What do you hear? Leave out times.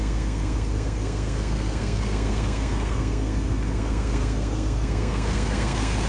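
A fishing boat's engine runs steadily under way, a low hum throughout.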